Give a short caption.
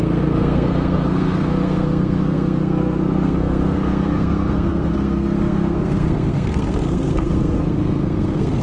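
Motorcycle engine running steadily at cruising speed, heard from on board the bike, its pitch shifting a few times as the throttle or gear changes.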